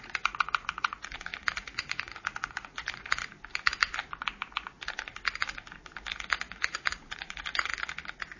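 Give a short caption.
Typing on a Keychron Q0 numpad with a steel plate, PBT doubleshot keycaps and stock Gateron G Pro Brown tactile switches: a fast, steady stream of keystroke clicks.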